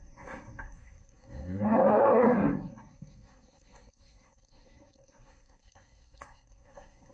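A bovine mooing once, loud and about a second and a half long, roughly one and a half seconds in; the call rises and then falls in pitch.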